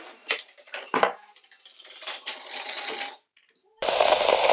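Scattered clicks and knocks of a hard plastic drone and its controller being handled. About four seconds in, a loud steady rushing noise cuts in abruptly.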